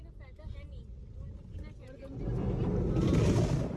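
Car driving, heard from inside the cabin: a low engine and road rumble. About two seconds in, a loud rushing of water swells up as the car passes a roadside waterfall, then cuts off suddenly at the end.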